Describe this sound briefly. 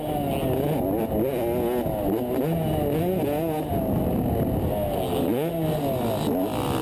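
A Yamaha motocross bike's engine at race pace, heard up close from on the bike, revving up and dropping again and again through the gears and turns.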